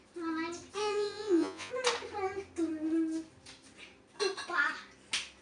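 A young child singing long, wavering notes for about three seconds, followed by a few sharp knocks and a short vocal sound near the end.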